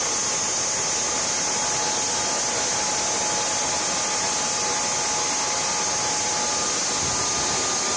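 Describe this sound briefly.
Tiernay small gas turbine engine running steadily at speed: a loud, even high-pitched whine and hiss with a thin, very high steady tone over it.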